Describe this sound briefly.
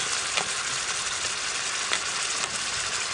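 Beef slices sizzling on a hot round griddle pan: a steady, high hiss of frying meat, with a few scattered pops and crackles.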